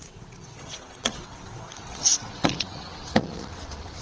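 Sharp metal knocks and pops from a dented car body panel as it is pried out from behind with a dent-repair bar levered on a wooden post. There are three main knocks, and the last two are the loudest.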